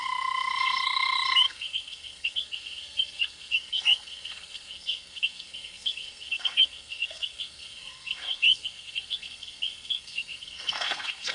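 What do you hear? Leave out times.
Chorus of frogs calling at a pond.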